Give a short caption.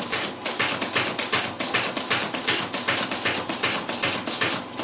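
Martin Yale automatic paper folder starting up and running through a stack of paper, with a loud, rapid, even clatter as the sheets feed and fold.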